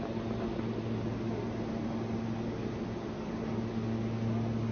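Steady mechanical hum and rush of a subway train standing still, its ventilation and equipment running at an even pitch.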